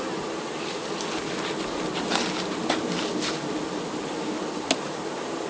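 Honey bees buzzing around an open hive, a steady hum. There are a few light clicks and knocks from the hive frames being handled, the sharpest about five seconds in.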